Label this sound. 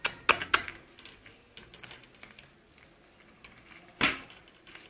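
cage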